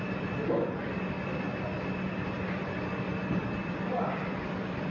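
Steady machine drone with a constant hum tone, from a flat UV curing conveyor machine running on a print-shop floor. A short sharp clack about half a second in.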